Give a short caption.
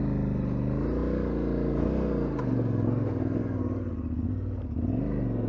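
Yamaha Ténéré 700's parallel-twin engine pulling at low speed, its revs rising and falling with the throttle as the bike is ridden slowly over a rough dirt trail. Occasional knocks come from the bike over rocks and roots, and the riding is clumsy enough that the rider paddles with his feet.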